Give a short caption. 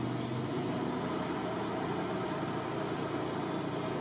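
Fire engines' motors running steadily under a dense, even rushing noise.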